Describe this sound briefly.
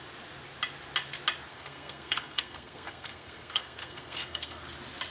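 Scattered light metallic clicks and clinks of hand tools and small metal parts being handled at a motorcycle's exposed magneto side.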